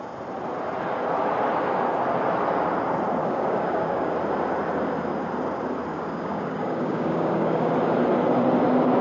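Road traffic going by: the noise swells about half a second in, eases a little, then swells again near the end, joined by the steady hum of a heavier engine as a truck passes.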